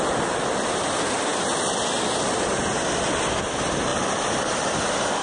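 Sea surf breaking and washing in over the rocks of a rocky shore, a steady rush of water, with wind on the microphone.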